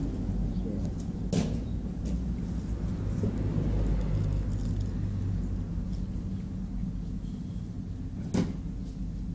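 Steady low outdoor rumble with two sharp clicks, one about one and a half seconds in and one near the end.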